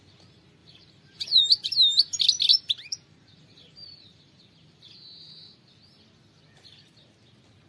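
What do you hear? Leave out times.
Male European goldfinch calling.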